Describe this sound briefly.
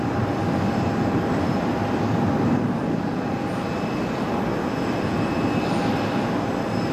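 Airbus A320 jet engines at takeoff-climb power as the airliner climbs away: a loud, steady rumble with a thin steady whine above it.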